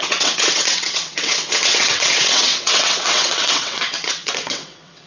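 Plastic packaging bag crinkling and rustling in the hands as a small dash camera is worked out of it, a dense run of crackles that stops about four and a half seconds in.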